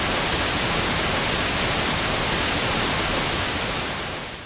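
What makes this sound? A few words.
static noise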